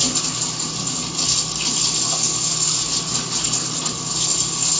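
Sink tap running in a steady hiss while hands are washed under it; the water starts suddenly and is shut off near the end.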